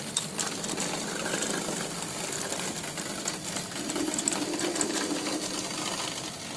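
Dapol OO gauge LMS 'Pug' 0-4-0 model locomotive's small motor running smoothly at a slow shunting speed as it pulls wagons, with light clicking from the wheels on the track. It is a nice-sounding motor, not too rough and not too sluggish.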